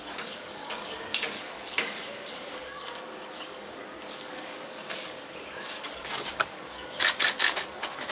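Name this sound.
pigeon wings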